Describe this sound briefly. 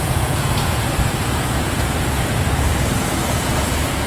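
Steady low rumble of road traffic.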